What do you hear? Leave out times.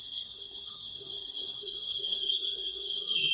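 Voyager 2 Plasma Wave Science recording of Jupiter's magnetosphere played as audio.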